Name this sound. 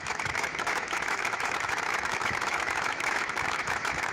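applause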